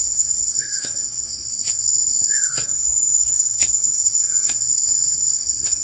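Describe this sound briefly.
Steady high-pitched insect chorus.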